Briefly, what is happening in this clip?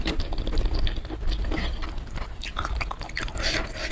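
Close-miked chewing of a mouthful of rice and side dishes, with many short, irregular clicks throughout.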